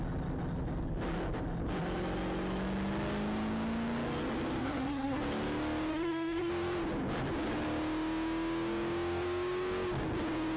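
V8 supercar engine heard loud from inside the cockpit, accelerating hard with its pitch climbing steadily. It drops suddenly at two upshifts, about six and a half and nine and a half seconds in, then climbs again after each.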